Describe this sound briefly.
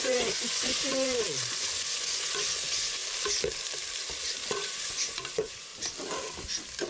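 Diced onions frying in a steel pot.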